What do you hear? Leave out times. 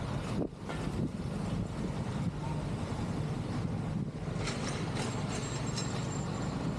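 Steady low rumble of riding in city traffic: vehicle engines running with wind buffeting the microphone.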